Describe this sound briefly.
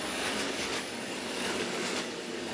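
A DR class 232 'Ludmilla' diesel locomotive's Kolomna 16-cylinder two-stroke engine running as it approaches, growing louder.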